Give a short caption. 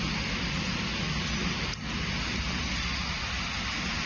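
Three-side jar label applicator running.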